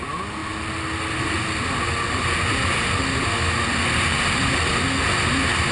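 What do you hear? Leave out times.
Kawasaki SX-R 800 stand-up jet ski's two-stroke twin, fitted with a TBM dry pipe and Novi carburetors, running hard and rising and falling in pitch as the throttle is worked, over the rush of water spray.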